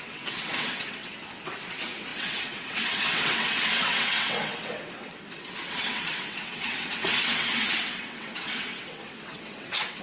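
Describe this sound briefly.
Wire pet cage rattling and clinking as a small dog and a rabbit scuffle about inside it: swells of scuffling noise with a handful of sharp metallic clinks standing out.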